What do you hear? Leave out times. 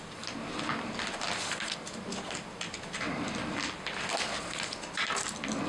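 Clear plastic sleeve pages of a banknote album crinkling as they are turned by hand, in a run of irregular rustles and short crackles.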